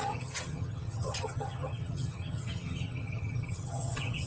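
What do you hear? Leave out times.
Chickens in the pen clucking faintly.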